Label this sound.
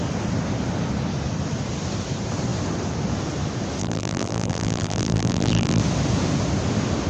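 ocean waves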